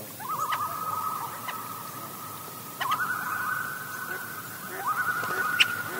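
Common loons giving tremolo calls: three faint, quavering, laugh-like trills in a row, the first starting about half a second in and the next two following almost without a break.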